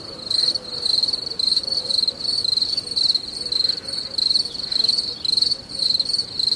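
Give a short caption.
Insects chirping in a steady, high-pitched, evenly pulsing rhythm, like crickets.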